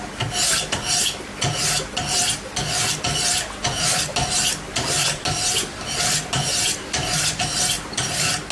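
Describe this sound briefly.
400-grit diamond stones of a Wicked Edge guided sharpener stroked along the edge of a Spyderco fixed-blade knife in CPM-S90V steel, each stroke a short rasping scrape.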